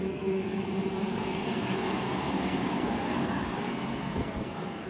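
Container truck's diesel engine humming as the truck drives past close by, the hum giving way to tyre and road noise that slowly fades as it moves away.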